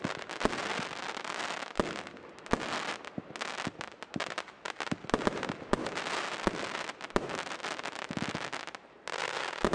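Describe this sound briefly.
FUNKE Dahliencracker Z-2 fireworks battery (cake) firing a long run of shots that burst overhead into dense crackling stars, coming in volleys with a few brief lulls.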